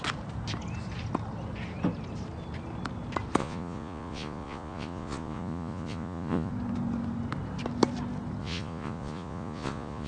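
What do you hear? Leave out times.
Tennis practice against a ball machine on a hard court: sharp, irregular pops of slice strokes, ball bounces and machine launches, with court-shoe steps.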